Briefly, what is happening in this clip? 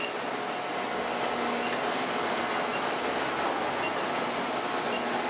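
Loud, steady factory machinery noise on an injection-molding plant floor.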